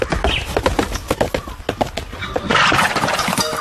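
A horse's hooves clopping: a run of sharp, irregular knocks, the sound of a rider arriving on horseback.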